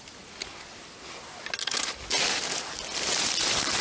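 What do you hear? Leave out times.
Small sharp metallic clicks and clinks as a lure's hook is worked free of a perch's mouth.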